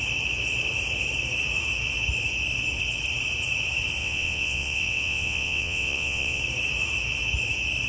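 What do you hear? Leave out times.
A chorus of crickets making one continuous, even high-pitched trill, with a faint low rumble underneath.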